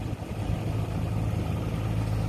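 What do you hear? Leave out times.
Walking tractor's engine running steadily as it works a flooded rice paddy, getting louder as the machine comes closer.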